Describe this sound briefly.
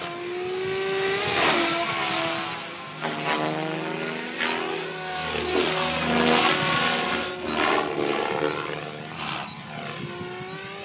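SAB Goblin 500 electric radio-controlled helicopter flying 3D aerobatics at low head speed. The rotor and motor whine keeps rising and falling in pitch and loudness as the helicopter manoeuvres.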